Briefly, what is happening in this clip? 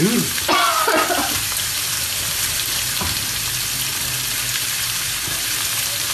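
Cubes of beef shank sizzling in hot oil in a nonstick wok, a steady frying hiss.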